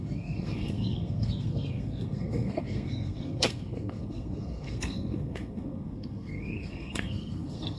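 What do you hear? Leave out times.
Someone eating: chewing.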